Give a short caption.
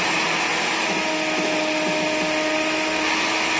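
Electric hand mixer running steadily, its beaters whipping instant coffee, powdered sugar and water into foam in a glass bowl.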